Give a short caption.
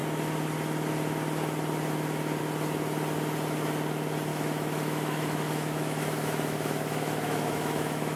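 Towing motorboat's engine running steadily at a constant pitch, with a steady rush of wake water beneath it.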